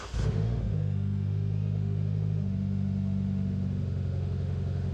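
Mitsubishi Lancer Evolution X's turbocharged 2.0-litre four-cylinder engine starting: the starter cranking ends about half a second in, the engine catches with a short rev flare, then settles into a loud, steady idle. This is its first start after the new intercooler was fitted.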